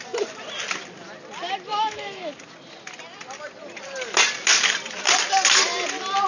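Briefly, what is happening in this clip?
Steel longswords clashing against each other and striking plate armour in an armoured sword duel: irregular sharp metallic clangs, often several in quick succession, with voices in the background.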